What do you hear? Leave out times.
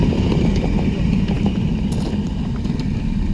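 A 7½-inch gauge live steam locomotive rolling along the track with a low rumble and wheel clatter, fading steadily as it moves away.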